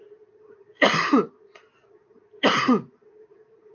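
A man coughing twice, two short coughs about a second and a half apart.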